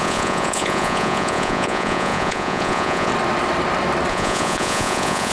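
Steady hum and hiss of the space station module's ventilation fans and equipment, with a few short sharp clicks from copper wire being threaded through the holes of a metal lamp bracket on the spacesuit helmet.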